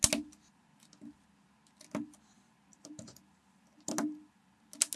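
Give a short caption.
Plastic Lego-compatible bricks being pressed and snapped together by hand.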